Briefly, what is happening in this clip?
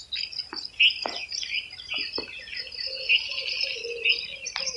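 Small birds chirping and twittering on and off, with scattered light clicks.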